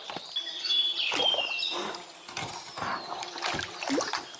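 An inflatable boat being rowed on a small river: oars dipping and splashing, with irregular knocks and a short high squeak about a second in.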